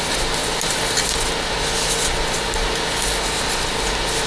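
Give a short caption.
Circular knitting needles clicking and tapping together at irregular intervals as stitches are purled, with cotton yarn being handled, over a faint steady hum.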